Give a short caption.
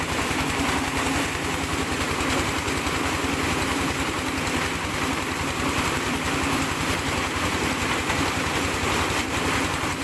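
Diesel-driven mobile corn sheller running steadily while it shells maize cobs. The engine and threshing drum make a loud, even beat of rapid pulses.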